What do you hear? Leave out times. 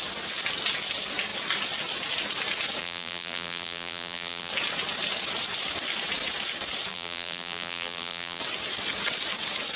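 Steady rain: a bright, even hiss of falling rain with a fine, dense patter of drops.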